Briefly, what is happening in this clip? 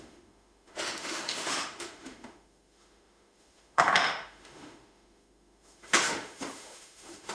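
Metal kitchenware clattering as a drawer of pans and utensils is rummaged through.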